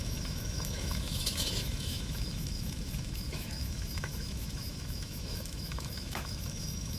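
Campfire burning with a low rumble and faint crackles, over a steady high chirping of night insects. A single sharp crack comes about six seconds in.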